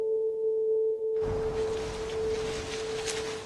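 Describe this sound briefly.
A long, steady ringing tone.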